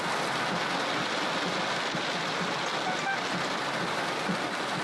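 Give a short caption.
Heavy rain falling steadily on a car's roof and windshield, heard from inside the car.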